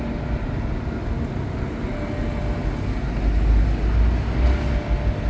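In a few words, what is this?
ambient noise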